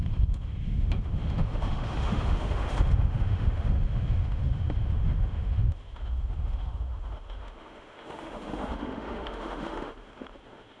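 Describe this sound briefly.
Heavy wind buffeting and rolling rumble on a camera microphone carried on an electric fat-tyre off-road wheelchair moving over a gravel trail.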